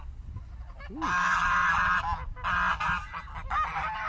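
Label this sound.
goose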